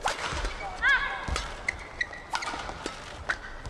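Badminton rally in an indoor arena: sharp racket strokes on the shuttlecock, the first from an overhead jump smash, then several more, with a loud short shoe squeak on the court floor about a second in and smaller squeaks later.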